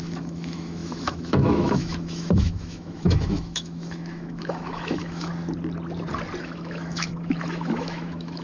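A fishing rod and reel being handled in a kayak as line is let out: a few knocks against the hull and scattered light clicks over a steady low hum.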